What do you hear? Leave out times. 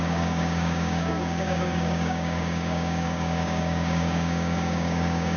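Fire-sport portable fire pump engine running loudly at high, steady revs.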